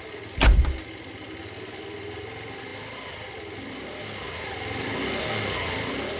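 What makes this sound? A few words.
scooter engine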